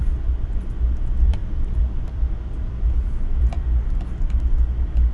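Scattered, irregular light clicks of a computer mouse and keyboard keys, a few per second at most, over a steady low hum.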